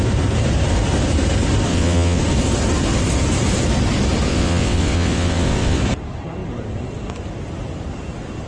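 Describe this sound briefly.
Steady low rumble and hiss of a busy terminal hall, with the noise of a phone being carried.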